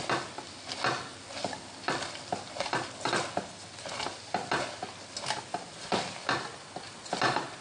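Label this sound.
stirring pan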